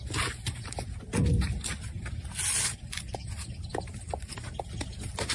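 A short, low animal call with falling pitch about one and a half seconds in, then a run of sharp clicks and knocks in the last couple of seconds.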